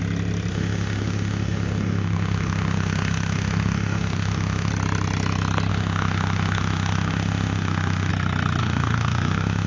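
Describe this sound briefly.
Powertrac Euro 50 tractor's three-cylinder diesel engine running steadily as the tractor drives.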